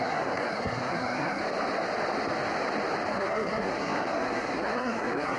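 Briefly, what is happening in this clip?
Small rocky mountain stream rushing steadily over stones, with a few brief knocks.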